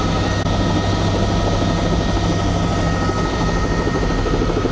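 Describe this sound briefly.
Tour helicopter's engine and rotor heard from inside the cabin: a loud, steady drone with a thin high whine, as the helicopter lifts off and climbs away.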